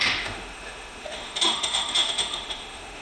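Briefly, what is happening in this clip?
Metal clinks as the clamping nut is spun off its stud and the clamp plate is handled on top of an aluminium workpiece: three short bursts of clinking.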